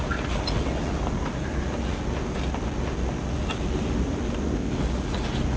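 A steady low rumble with a few faint ticks on top.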